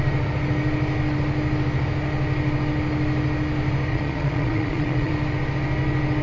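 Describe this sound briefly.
Large tractor engine running steadily under load while pulling a planter, heard from inside the closed cab as a constant drone.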